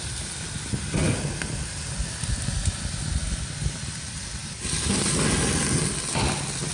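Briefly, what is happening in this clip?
Beef burger patty sizzling on a gas grill's grates, with a few sharp pops.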